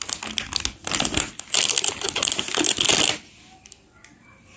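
Clear plastic wrapping crinkling and rustling in bursts as plastic clothes clips are pulled out of it. The rustling stops suddenly about three and a half seconds in.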